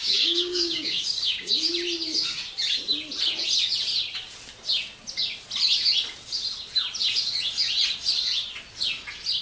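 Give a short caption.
Birds chirping busily and without pause.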